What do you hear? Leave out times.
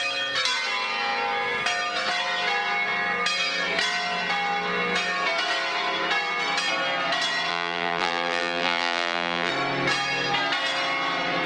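Several church tower bells, swung electrically, ringing a solemn peal: strikes follow one another rapidly and overlap, leaving a continuous wash of ringing tones.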